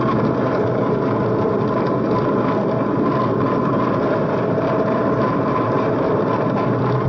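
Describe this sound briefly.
A homemade rail cart of wooden planks on metal tubes rolls along railway track on ball-bearing wheels, making a steady rumble with a high, even whine.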